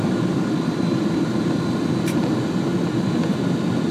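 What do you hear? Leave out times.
Steady low cabin drone of a Boeing 777-200 airliner in flight, heard from a window seat over the wing.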